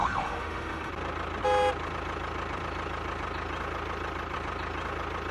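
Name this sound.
tractor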